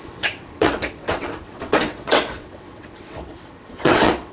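Hard plastic knocks and clunks as a battery pack is handled and pushed into the battery bay of an APC Back-UPS, a run of light knocks in the first half and a louder clunk a little after three and a half seconds in as the pack goes in.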